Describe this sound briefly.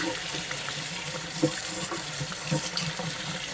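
Kitchen faucet running steadily into a sink while carrots are washed by hand under the stream, with small splashes.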